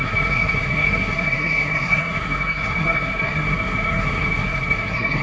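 Helicopter heard from inside the cabin: a steady turbine whine held at a few fixed pitches over a low engine and rotor rumble, cutting in abruptly a moment in.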